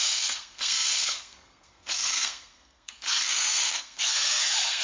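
Makita 9.6 V cordless drill run in about five short trigger pulls, the motor whining up in pitch each time and dying away quickly when released: the variable-speed trigger and electric brake working.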